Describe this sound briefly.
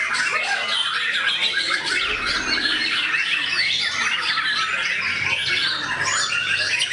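Many caged white-rumped shamas (murai batu) singing and chattering over one another in a dense, unbroken chorus of quick, varied notes.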